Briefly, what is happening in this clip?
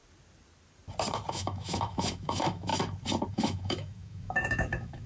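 Pieces of cooked rotini pasta dropped into a stainless steel food jar.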